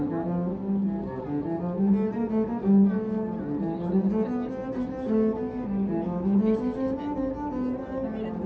Gent, België - Street cellist
Sint-Baafsplein. A good cello player. That's a good-lookin' city right there Ghent !